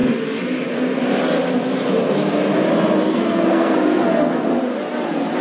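A pack of open-wheel dirt-track race cars running at racing speed. Several engines are heard at once, their notes wavering up and down as the cars pass and go through the turns.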